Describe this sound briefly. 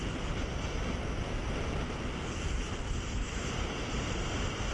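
Jet ski running at speed: a loud, steady rush of engine and water jet mixed with spray from the wake and wind buffeting the microphone.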